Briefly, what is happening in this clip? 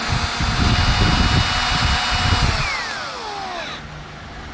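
Power drill driving a light switch's mounting screw into a metal electrical box: the motor runs at a steady whine.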